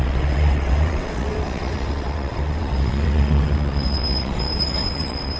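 Steady low outdoor rumble that swells and eases, with a thin high-pitched whine for about the last two seconds.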